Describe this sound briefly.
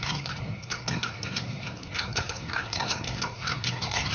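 A wire whisk beating a thin, uncooked milk-and-cornstarch mixture in a stainless steel pot.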